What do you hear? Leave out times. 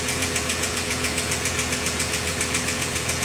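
Hyundai HX220AL excavator's diesel engine idling steadily, with a power grease gun running at the same time as grease is pumped into a fitting on the stick.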